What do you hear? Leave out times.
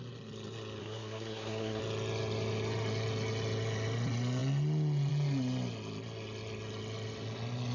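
Lamborghini Aventador's V12 idling with a steady drone, revved in short blips several times.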